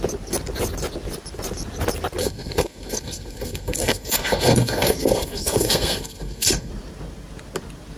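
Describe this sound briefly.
Hand-stitching a leather bag handle: faint scratching and rustling as thread is drawn through the stitch holes and the leather is handled, with scattered small clicks.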